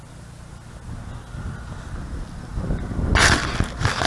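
Footsteps in dry grass coming closer, then loud rustling and knocks right at the microphone a little over three seconds in, as something is put down or handled beside it.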